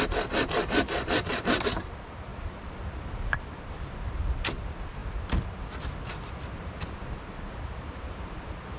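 Bow saw cutting a branch in quick, even strokes, about five a second, stopping about two seconds in. A few light knocks and clicks follow as the saw and wood are handled.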